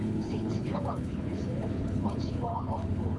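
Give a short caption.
Cabin sound of a KiHa 283 series diesel railcar under way: a steady engine drone with running noise.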